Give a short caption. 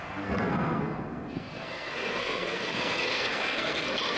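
A radio-controlled scale monster truck driving on a dirt track, with a steady run of motor and tyre noise.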